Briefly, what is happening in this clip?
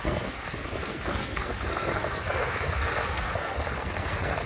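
Skis sliding and scraping over packed, grooved snow at speed, a continuous rough hiss, with wind buffeting the microphone.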